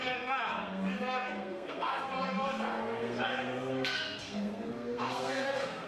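Cattle mooing: several long, low calls one after another, some overlapping, with one deeper call in the middle.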